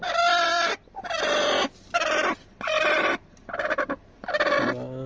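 Broody hen squawking loudly as she is handled on her nest, with about six harsh calls roughly a second apart and a lower, longer call near the end: a sitting hen protesting at being lifted off her eggs and chicks.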